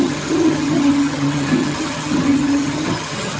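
A vacuum cleaner running elsewhere in the house, a steady low hum.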